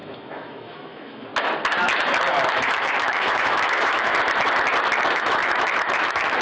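Crowd applauding, with dense, fast clapping that starts suddenly about one and a half seconds in and keeps up steadily.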